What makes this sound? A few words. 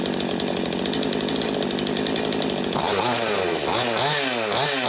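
chainsaw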